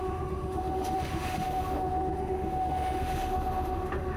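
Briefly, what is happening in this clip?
Small fishing boat's engine running steadily, a low rumble with a steady hum over it, with a few light knocks.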